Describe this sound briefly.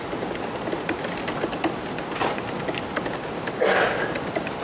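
Laptop keyboard being typed on in quick, irregular keystrokes, each one a short click.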